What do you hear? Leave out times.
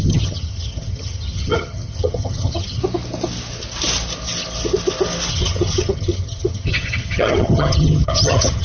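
Chickens clucking on and off, with a few low thumps and rumbles.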